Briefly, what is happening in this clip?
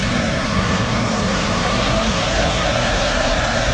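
FPV racing quadcopter's T-Motor F60 Pro II brushless motors whining over wind rush on the onboard camera's microphone. The pitch drifts slowly up and down while GPS return-to-home flies the craft.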